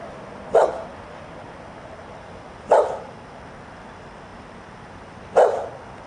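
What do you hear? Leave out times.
Boxer dog barking outside.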